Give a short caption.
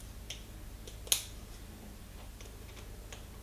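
Scattered faint clicks and light metallic taps as a SRAM XX1 rear derailleur's pulley cage is handled and a T-handle hex key is picked up off a metal workbench and fitted to a pulley bolt.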